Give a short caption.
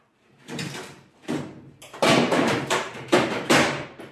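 Ceiling demolition: irregular loud bangs and clatter of wooden ceiling battens and boards being knocked loose, each bang dying away quickly.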